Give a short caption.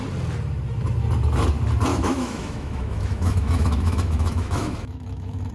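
V8 drag cars revving hard and launching down the strip.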